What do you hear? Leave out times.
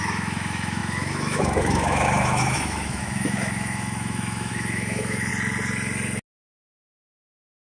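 Small garden tractor engine running steadily while towing another garden tractor on a strap over gravel.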